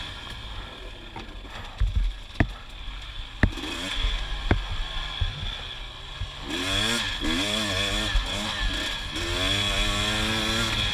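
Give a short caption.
KTM 250 XC TPI two-stroke dirt bike engine revving hard in short bursts, the pitch climbing and dropping back over and over as the throttle is worked through rough terrain. Sharp knocks come now and then, heard close through an on-board GoPro.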